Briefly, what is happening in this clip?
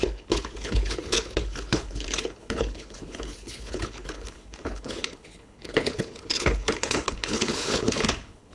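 Cardboard box and plastic packaging being handled and opened by hand.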